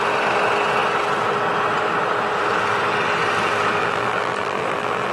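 Engine of a pickup-based fire brush truck running as it drives slowly across the field, a steady hum with a constant tone, easing a little in the second half.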